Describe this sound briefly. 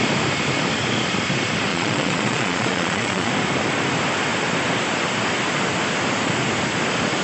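Makita electric drill running steadily, driving a diamond core bit through a wet glass pane.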